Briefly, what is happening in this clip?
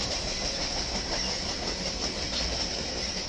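Freight train of loaded flatcars rolling past at steady speed: a continuous rumble of steel wheels on the rails, with a few faint clicks.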